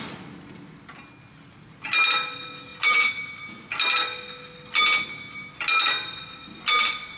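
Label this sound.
crossing bell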